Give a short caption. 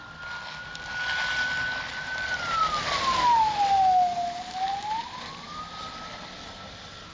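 Warning siren on a rally course vehicle, a pickup with a roof light bar, wailing slowly up and down.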